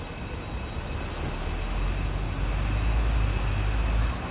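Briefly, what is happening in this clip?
Scania turntable ladder fire engine pulling away.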